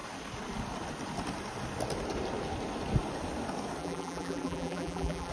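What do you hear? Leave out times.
Gauge 1 live-steam train in motion behind an Aster 9F locomotive: a steady rushing noise with a few sharp clicks and knocks from the wheels on the track.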